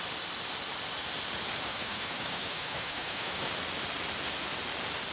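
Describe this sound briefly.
Slopehill brushless-motor hair dryer running in its self-cleaning mode, blowing cold air at full power: a loud, steady rush of air with a high-pitched whine on top.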